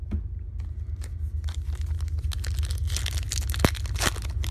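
Foil trading-card pack wrapper crinkling and being torn open. The crackle is sparse at first, builds through the second half and is loudest near the end.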